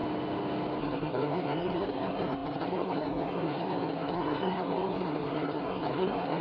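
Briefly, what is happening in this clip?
Detroit Diesel Series 50 inline four-cylinder diesel of an RTS transit bus running steadily under way, its engine note creeping slowly up in pitch as the bus gathers speed.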